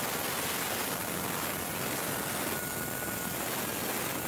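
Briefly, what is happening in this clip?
Würth Top Gun tornado-type compressed-air cleaning gun blasting air and engine cleaner.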